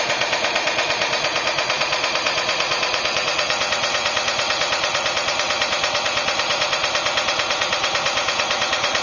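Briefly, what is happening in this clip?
Hydraulic rock breaker on a Caterpillar backhoe loader hammering its chisel into rock, a rapid, steady run of loud impacts.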